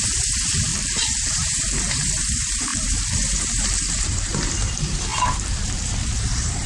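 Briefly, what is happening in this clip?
Chopped green beans frying in oil in a black cooking pot, sizzling steadily, with a metal spoon clicking against the pot as they are stirred.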